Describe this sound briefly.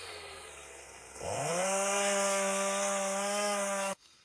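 Gas chainsaw cutting through a log.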